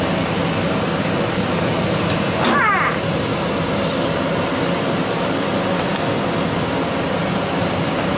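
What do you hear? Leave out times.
Kitchen extractor hood fan running, a loud, steady rush with a faint hum, drawing off smoke from the oven.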